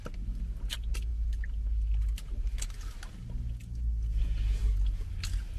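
Low, swelling rumble inside a car cabin, with a few sharp crunches and crinkles from a snack bag.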